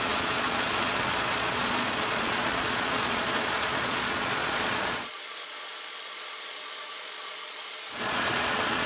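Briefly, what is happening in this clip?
Several gas-shielded wire-feed (MIG) welding heads of an internal pipeline welding clamp arcing at once around the inside of a 36-inch pipe joint: a steady hiss.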